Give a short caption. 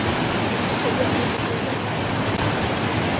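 Water rushing over Brooks Falls, a low river waterfall, making a steady, even hiss that doesn't change in level.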